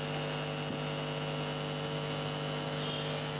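Steady electrical hum with several steady tones running through it, and a faint tick just over half a second in.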